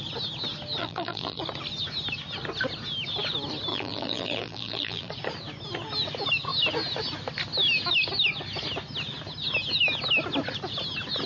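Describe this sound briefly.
A flock of chickens feeding on grain: hens clucking over a constant chatter of short, high, falling cheeps, with a few sharp clicks.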